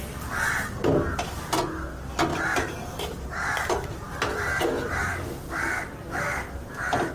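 Crows cawing over and over, a dozen or so short calls in quick succession, with a couple of sharp knocks from hands working inside a metal PC case.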